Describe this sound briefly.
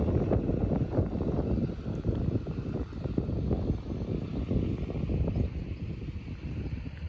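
Wind buffeting the microphone of a handheld phone.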